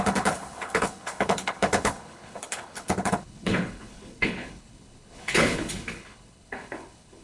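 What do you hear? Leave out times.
Irregular clicks, rattles and knocks from hand tools and metal trim being worked loose from a station wagon's tailgate, some coming in quick rattling runs.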